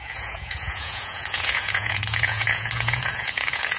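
Aerosol spray paint can spraying a steady hiss of paint, with a brief break about half a second in.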